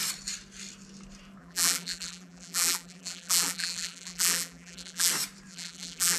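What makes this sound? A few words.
spray can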